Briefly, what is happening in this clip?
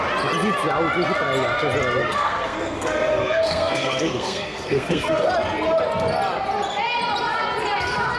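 Basketball bouncing on a hardwood gym floor during live play, with many short sharp strikes and shouting voices echoing around a large sports hall.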